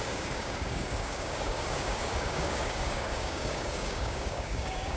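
Ocean surf washing onto a sandy beach, a steady rushing noise, with wind rumbling on the microphone.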